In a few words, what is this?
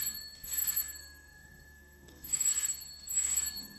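telephone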